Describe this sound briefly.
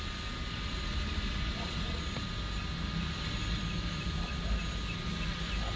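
DJI Mavic Air quadcopter's propellers buzzing steadily in flight, over a low uneven rumble.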